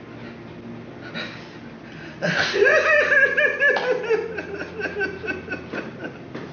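Loud, grieving sobbing: a burst of choked, wailing cries that starts about two seconds in and fades over the next few seconds.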